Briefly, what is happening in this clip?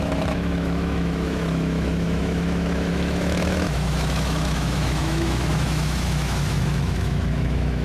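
ATV and side-by-side engines revving hard as they power through mud, water and sand, the pitch climbing and falling again and again.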